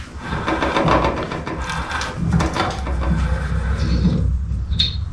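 Hand die in a die stock being turned to cut a thread on a metal rod held in a bench vise: irregular metal scraping and small clicks as the die cuts, with one sharp click about five seconds in.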